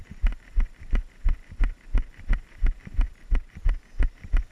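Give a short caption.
A runner's footfalls on a trail.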